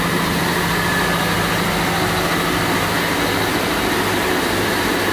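Loud, steady drone of marine diesel machinery in a boat's engine room: the main engine and diesel generator sets running, with a steady hum and a low beat underneath.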